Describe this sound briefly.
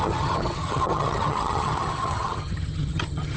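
52-volt, 750-watt fat-tire e-bike riding uphill over grass.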